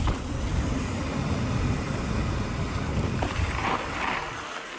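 Wind buffeting the camera microphone and tyre rumble from a mountain bike riding fast down a dirt and gravel trail, with the rattle of the bike over the ground. It dies down near the end as the bike slows.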